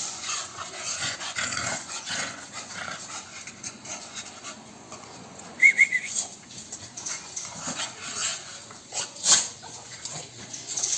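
Two American bully dogs play-fighting in a kennel, scuffling and growling. About five and a half seconds in comes a quick run of three high chirps, the loudest sound, and a sharp click follows a few seconds later.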